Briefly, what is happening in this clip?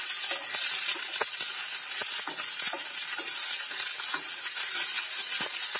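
Cut okra pieces sizzling steadily as they fry in hot oil in a non-stick frying pan, with frequent short clicks and scrapes of a spatula stirring and turning them.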